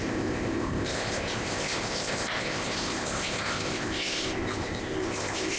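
Aquarium water running out of a siphon hose onto a concrete floor, a steady splashing flow that gets louder about half a second in, with a faint steady hum underneath.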